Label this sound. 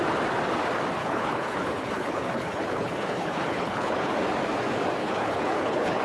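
water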